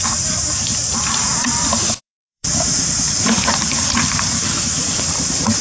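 Steady high-pitched drone of insects, with scattered light clicks and rustles and two sharper clicks. The sound cuts out completely for about half a second around one and a half seconds in.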